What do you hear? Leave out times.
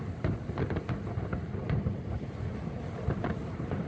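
Aerial firework shells bursting in rapid, irregular succession: many sharp bangs, some louder than others, over a continuous low rumble.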